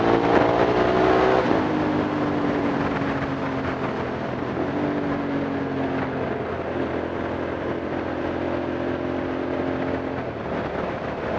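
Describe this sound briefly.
Hyosung motorcycle engine accelerating.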